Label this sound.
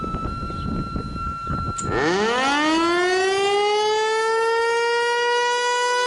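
siren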